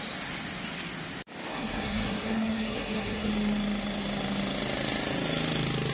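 Road traffic noise from passing motorbikes and cars. The sound drops out for an instant about one and a half seconds in, then an engine hum comes in and shifts slowly in pitch as vehicles go by.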